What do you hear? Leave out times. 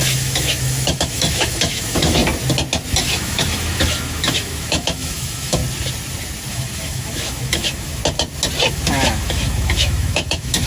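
Stir-fry sizzling in a stainless steel wok as vegetables, meat and rice are tossed.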